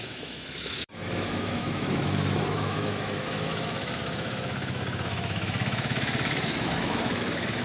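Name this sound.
vehicle engine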